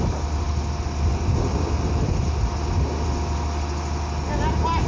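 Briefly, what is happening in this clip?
Engine of a flatbed crane truck running steadily, with a faint steady whine over it, while its truck-mounted knuckle-boom crane holds a load.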